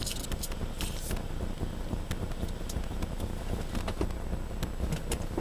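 Steady low rumble of an idling car heard from inside its cabin, with scattered light clicks and ticks.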